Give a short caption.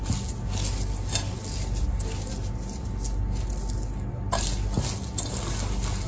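Hands kneading a spiced kebab mixture in a bowl: faint, irregular soft squelches and taps over a steady low hum.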